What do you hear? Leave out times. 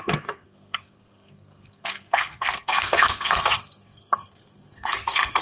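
Metal spoon stirring thick semolina batter in a stainless steel bowl, wet squelching with the spoon scraping the steel, to mix in the baking soda. A couple of light clicks come first.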